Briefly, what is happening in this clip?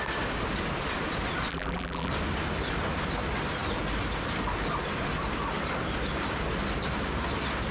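Steady rain falling.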